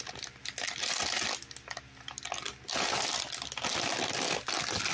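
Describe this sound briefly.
Plastic candy packaging crinkling as it is handled, in irregular bursts with quieter pauses between.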